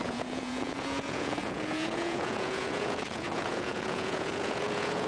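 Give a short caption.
Suzuki GSX-R sportbike's inline-four engine accelerating hard through the gears, its pitch climbing in several long rises with brief dips at the shifts. At high speed it settles into a steady rush of wind over the microphone, with the engine faint beneath it.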